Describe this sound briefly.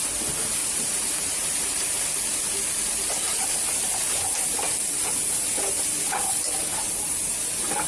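Sliced celery and dried scallops sizzling steadily in a wok, with a spatula now and then scraping and knocking against the pan as the vegetables are stirred.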